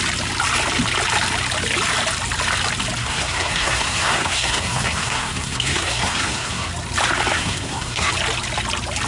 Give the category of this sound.
Sound effects > Natural elements and explosions